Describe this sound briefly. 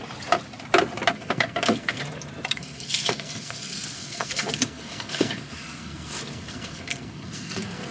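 Fish traps being handled at the water's edge: a run of sharp knocks and clatters with some water splashing, over a steady low hum.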